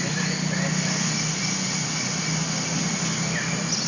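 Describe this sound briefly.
Outdoor ambience: a steady high-pitched insect drone.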